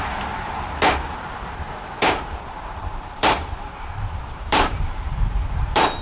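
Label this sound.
sledgehammer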